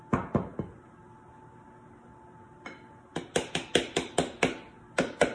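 Ceramic bowls clinking as flour is tipped from a white bowl into a mixing bowl of batter, then a quick run of about ten sharp taps as the upturned flour bowl is knocked to shake out the last of the flour.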